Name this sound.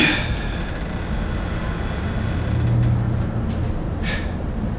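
breathing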